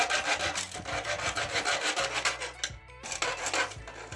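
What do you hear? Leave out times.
Hand-held hacksaw blade sawing through a red plastic electrical box in quick back-and-forth strokes.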